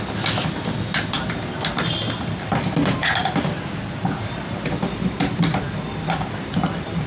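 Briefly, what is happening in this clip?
Irregular small clicks and ticks of a Phillips screwdriver turning screws into the plastic handle of a mosquito racket.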